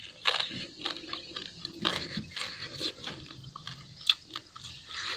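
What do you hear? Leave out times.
Close-up eating sounds: a man chewing and crunching food taken by hand, with many short crunches and mouth clicks throughout.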